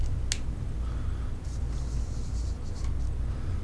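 Felt-tip marker and hand on paper: a few sharp clicks in the first half second, then a soft scratching from about one and a half to three seconds in, over a steady low hum.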